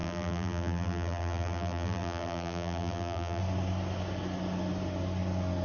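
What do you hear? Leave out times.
Rice combine harvester running as it reaps.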